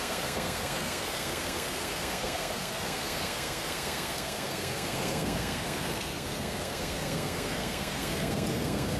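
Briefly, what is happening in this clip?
Heavy rain pouring steadily.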